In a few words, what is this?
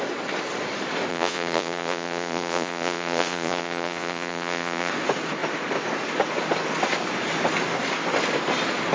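train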